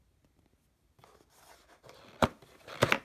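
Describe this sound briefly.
Cardboard packaging being handled: a thin cardboard inner box slid out of its printed retail box and its flaps opened, with irregular rubbing and scraping and a few sharp taps, broken by short pauses.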